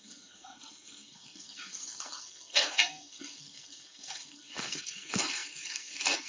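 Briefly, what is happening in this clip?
Chicken bhuna curry, a glass of water just added, sizzling and bubbling in a steel kadai with a steady hiss. A metal ladle clinks and knocks against the pan several times.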